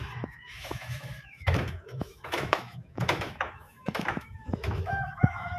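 A rooster crows near the end, one long call, over a string of scattered knocks and thumps.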